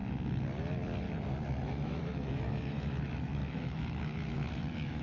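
Motocross bike engines revving, their pitch rising and falling over and over as the throttle is worked, over a steady low rumble.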